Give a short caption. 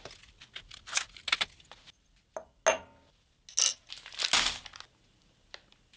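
Sharp clicks and knocks of a mate cup and a paper bag being handled.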